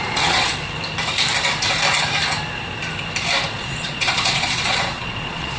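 Metal spoon stirring warm water in a white bowl, scraping and clinking against the bowl's sides as sugar and salt are dissolved. The clinks come irregularly and ease off near the end.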